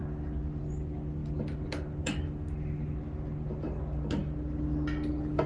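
Scattered small metal clicks and clinks as a snap ring is worked into place over the rear cog on a Bendix Red Band coaster brake hub, over a steady low hum.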